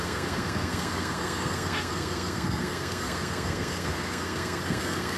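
Heavy equipment engine running steadily, a low, even drone.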